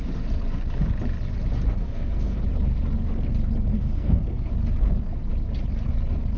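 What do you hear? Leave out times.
Small boat's outboard motor running steadily, with wind buffeting the microphone and a few sharp knocks as the pot gear is handled on deck.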